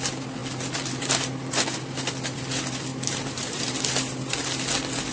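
Wrapping paper rustling and crinkling in irregular bursts as hands fold it around a bouquet, over a steady low hum.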